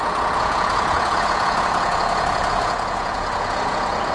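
Stadler Regio-Shuttle diesel railcar moving slowly past close by: the steady running noise of its underfloor diesel engine and wheels on the rails, swelling a little in the first second.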